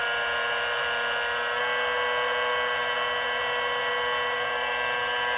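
Model aircraft motor running at high speed: a steady whine with many overtones. Its pitch dips slightly about one and a half seconds in and drops near the end.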